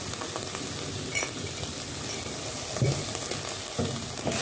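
Ground beef frying in lard, sizzling steadily as it is stirred in the pan with a wooden spoon. A few sharp clicks and knocks of utensils against the pan and jar come through the sizzle.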